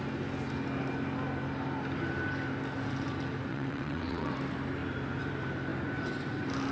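Steady low machine hum made of a few unchanging low tones, like an idling engine or generator running.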